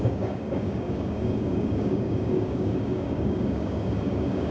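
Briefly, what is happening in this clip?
Singapore MRT train running along the track, heard from inside the passenger carriage: a steady rumble with a constant high-pitched whine.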